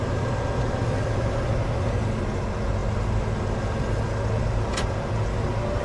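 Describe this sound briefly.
Volvo VNL860 semi-tractor's diesel engine heard from inside the cab as the truck pulls away and drives slowly without a trailer.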